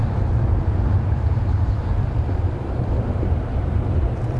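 Pilatus PC-9/A single-turboprop trainers flying overhead in formation: a steady, loud, low engine rumble.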